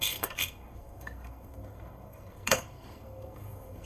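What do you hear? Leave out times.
Light metallic clinks and knocks of metal parts being handled at the outboard's lower unit, around the driveshaft and water pump housing.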